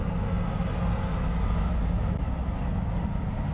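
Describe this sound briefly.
Steady low rumble of an idling heavy vehicle engine.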